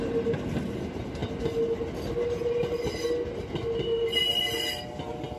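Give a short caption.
Wooden passenger coaches of a steam tram rolling past close by, a dense rumble of wheels on the rails with a wavering ringing tone from the wheels.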